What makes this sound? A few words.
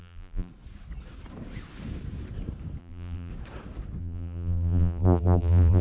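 wind noise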